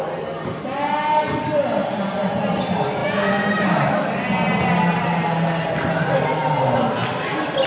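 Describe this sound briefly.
Basketball dribbled and bouncing on a painted concrete court, with voices talking and calling out almost throughout.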